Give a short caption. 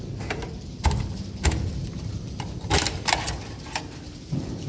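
A metal scraper blade on a long pole prying swiftlet nests off wooden ceiling joists, making irregular scrapes and sharp knocks scattered throughout, some louder than others.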